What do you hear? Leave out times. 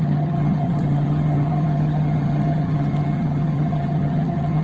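Steady, unchanging drone of heavy marine engines or machinery, with a constant hum at a few fixed pitches.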